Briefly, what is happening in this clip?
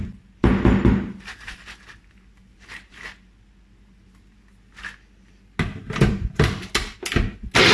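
Clicks and knocks of a plastic blender cup and its blade base being handled and set on the motor base.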